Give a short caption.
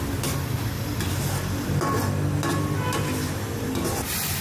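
Slotted steel ladle stirring and scraping grated beetroot in a steel kadai.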